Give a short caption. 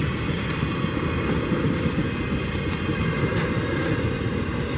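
Intermodal freight train cars rolling past: steady noise of steel wheels on rail, with sharp clicks throughout.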